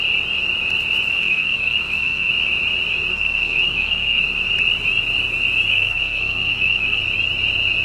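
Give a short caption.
A dense chorus of spring peepers, many high peeping calls overlapping without pause, over a low steady drone from a gas-well drilling rig.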